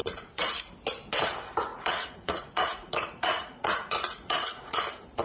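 Metal spoon stirring dry spice rub in a bowl, clinking against the bowl about four times a second, stopping near the end.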